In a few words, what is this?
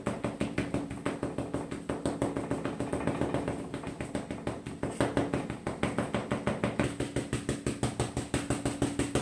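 foil dabbing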